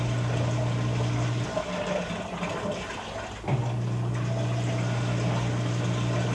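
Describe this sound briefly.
Electrolux EFLS517SIW front-load washer running with a steady electric hum and rushing water.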